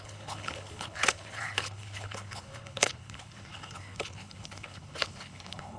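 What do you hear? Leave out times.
Metal spoon clinking and scraping against a steel tray while mixing broth-soaked torn flatbread, with several sharp clinks spaced irregularly.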